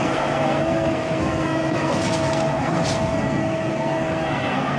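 Mecalac carrier with a Herder flail mower running steadily, a level whine over the engine sound. Two short hisses come about two and three seconds in, and the pitch starts to rise at the very end.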